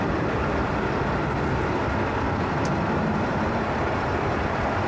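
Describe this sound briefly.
Steady low rushing outdoor background noise with no distinct events, slowly fading.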